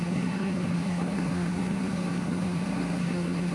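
Small engine running steadily at constant speed, an even hum with no change in pitch.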